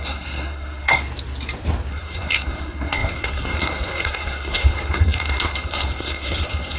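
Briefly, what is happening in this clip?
A spoon stirring a wet mix of shredded chicken, sweet potato, carrot and rice soaked in broth in a large metal pan: irregular wet squelches and small clicks.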